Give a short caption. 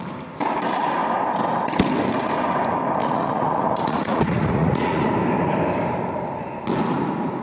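Racquetball rally: the ball cracks sharply off racquets and the court's walls and floor again and again, each hit echoing in the enclosed court.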